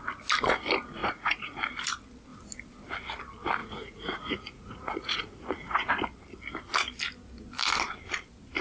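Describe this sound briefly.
Close-miked chewing and crunching of chicken curry and rice, a dense run of quick wet clicks and crunches with brief pauses.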